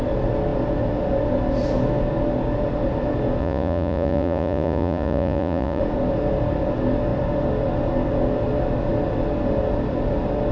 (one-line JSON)
{"title": "DB area, Krefelder Wall, Köln - tubes, flow, drone", "date": "2017-05-10 20:35:00", "description": "somethings which flows in two iron tubes\n(Sony PCM D50, Primo EM172)", "latitude": "50.95", "longitude": "6.95", "altitude": "54", "timezone": "Europe/Berlin"}